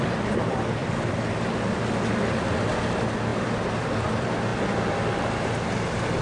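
Powerboat engines running with a steady low drone, over the wash of surf and wind.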